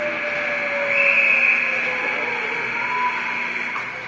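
A steady high-pitched tone held for about four seconds, swelling briefly about a second in, over arena background noise.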